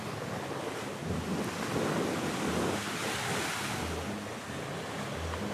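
Surf breaking on the shore and wind blowing across the microphone, louder from about one and a half seconds in.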